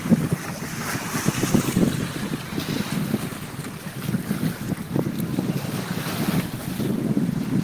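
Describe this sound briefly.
Wind gusting on the microphone in uneven rumbling buffets, over small waves lapping against the rocks of the shoreline.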